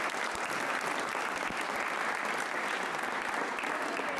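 Audience applauding: a dense, steady patter of many people clapping, loud throughout.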